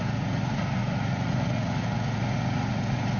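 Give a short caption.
Engine of a Terramite T7 compact tractor-loader-backhoe running steadily while the backhoe boom and bucket are worked.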